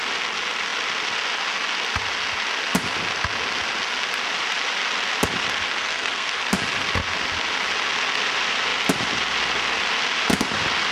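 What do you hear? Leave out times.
Aerial fireworks going off.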